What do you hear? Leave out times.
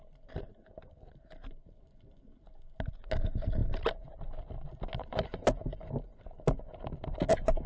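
Underwater sound picked up by a diver's camera: water noise that swells and fades irregularly.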